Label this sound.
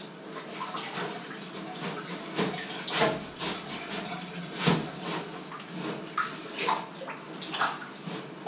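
kitchen sink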